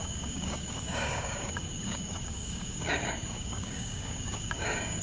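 Night insects, crickets, chirring steadily as two unbroken high tones, with a few soft rustles a second or two apart.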